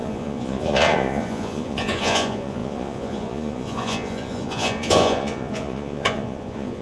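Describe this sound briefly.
Metal ladle scraping and clinking against a large steel kadai while stirring a thick, steaming gravy: several separate strokes.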